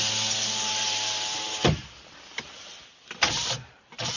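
Car's electric power window motor running steadily as the glass winds down, ending in a thump about two seconds in as the glass reaches the bottom. A couple of switch clicks follow, then another power window motor starts near the end.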